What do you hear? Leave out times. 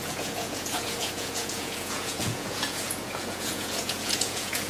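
Chef's knife carving a whole roast chicken on a ceramic platter: faint crackling and many small ticks as the blade cuts through the crisp skin, with a few soft knocks.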